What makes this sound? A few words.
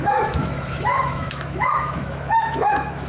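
puppy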